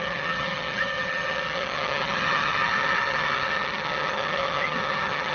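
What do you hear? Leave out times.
Battery-powered cordless leaf blower running steadily with a fan whine.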